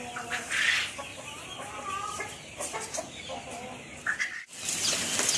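A mixed flock of hens clucking, with short pitched calls. About four and a half seconds in, after a sudden break, many young chicks start peeping together in a brooder.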